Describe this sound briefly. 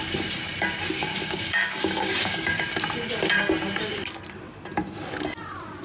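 Onions and red chillies deep-frying in hot oil in a wok, a steady loud sizzle.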